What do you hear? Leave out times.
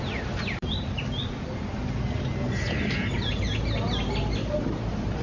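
Birds chirping in short runs of quick high, falling notes over a steady low hum.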